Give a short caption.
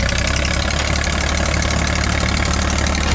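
Diesel engines of a JCB 3DX backhoe loader and a farm tractor running.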